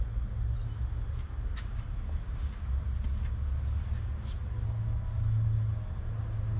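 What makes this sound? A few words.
rumble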